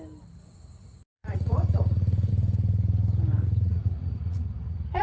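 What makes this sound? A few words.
kitten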